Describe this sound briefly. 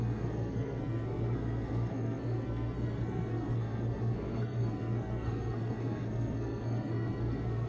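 Steady machine drone of a commercial kitchen's running equipment: a strong low hum with a few fainter steady tones above it, unbroken throughout.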